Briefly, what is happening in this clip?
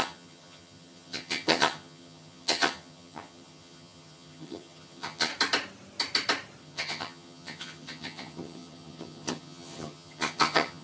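Pneumatic brad nailer firing sharp shots into wood, in quick bursts of several shots with pauses between, fastening frame strips to a plywood panel.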